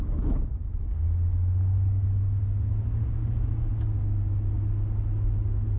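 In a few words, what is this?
car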